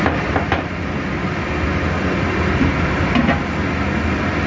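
Steady rushing of water boiling under the rack of a wok steamer, with a few light clicks under a second in and a glass wok lid knocking onto the rim about three and a half seconds in.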